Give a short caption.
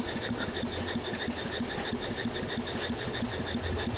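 Stuart No. 8 horizontal model steam engine running on compressed air, ticking over almost silently.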